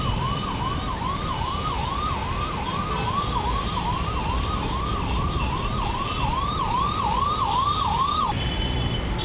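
A siren sounding in quick rising sweeps, about three a second, that stops near the end, over steady road-traffic rumble.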